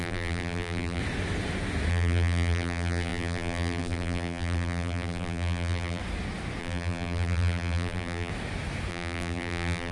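Outdoor ambience of wind buffeting the microphone, a steady rumble that swells and fades, over a faint hum of distant traffic; no train is passing.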